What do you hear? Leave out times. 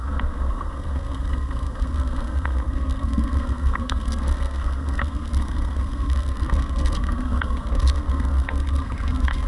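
Mountain bike riding over a rough dirt singletrack, heard through a bike-mounted action camera: a steady low rumble of wind and vibration on the microphone, with frequent rattles and clicks as the bike goes over bumps.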